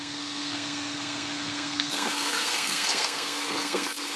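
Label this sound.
vacuum cleaner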